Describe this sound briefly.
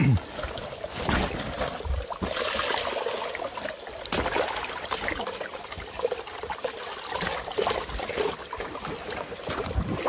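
Water sloshing, trickling and splashing as sediment is swirled and washed in a green plastic gold pan.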